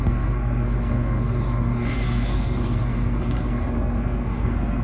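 Steady low hum inside a car's cabin, with a few faint held low tones under it.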